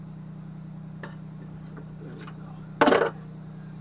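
A steel adjustable wrench clattering down onto the sheet-metal case of a MIG welder about three seconds in, after a few light clicks of the wrench on the wire spool's nut. A steady low hum runs underneath.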